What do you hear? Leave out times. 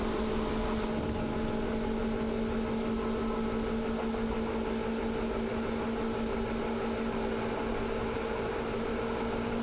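Seibu 2000 series electric train running, heard from on board: a steady traction motor and gear whine that rises slowly in pitch as the train picks up speed, over continuous wheel and rail noise.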